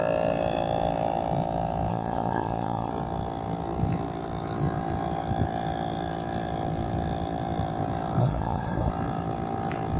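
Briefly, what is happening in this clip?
A goped's small 30cc grass-cutter engine revving and running under way.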